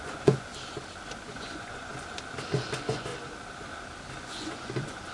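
Fingers pressing and rubbing transfer tape down onto vinyl on a hard countertop: a few soft taps and light rubbing.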